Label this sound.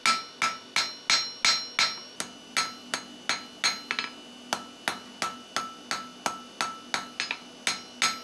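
hammer on anvil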